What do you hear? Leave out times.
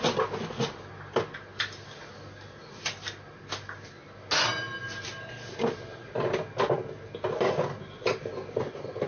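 Plastic hand-operated vegetable dicer in use as vegetables are pushed through its blade grid.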